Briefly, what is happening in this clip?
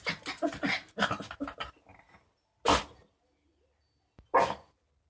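Small dog 'talking'.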